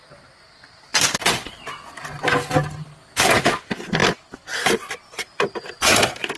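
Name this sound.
tool strikes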